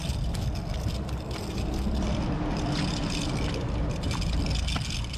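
Steady low rumble of wind and surf on a small action-camera microphone, with a few scattered small clicks and ticks.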